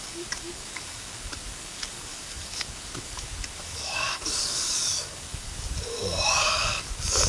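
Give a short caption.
A large knife paring the peel off green fruit: scattered small clicks and scrapes as the blade bites into the rind.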